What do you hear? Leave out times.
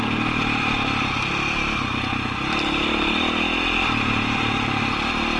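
KTM 525 XCW dirt bike's single-cylinder four-stroke engine under way, its pitch climbing and dropping again and again as the throttle is worked, over steady rushing noise.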